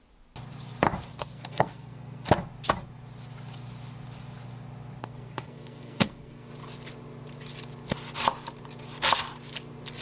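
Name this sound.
knife chopping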